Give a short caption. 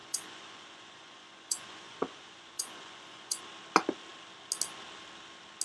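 Irregular computer mouse clicks, some single and some in quick pairs, as settings are changed in a 3D program, over a faint steady hum.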